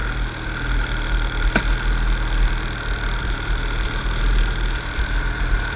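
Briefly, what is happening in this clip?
Ski-Doo snowmobile's Rotax 800R E-TEC two-stroke engine running steadily, with an uneven rumble of buffeting on the microphone underneath.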